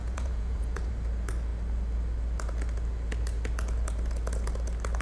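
Typing on a computer keyboard: irregular, quick key clicks over a low steady hum.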